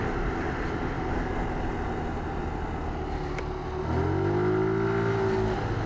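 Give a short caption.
GY6 four-stroke single-cylinder scooter engine running while riding, with road and wind noise.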